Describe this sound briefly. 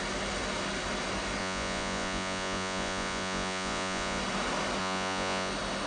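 Hot air rework station blowing steadily.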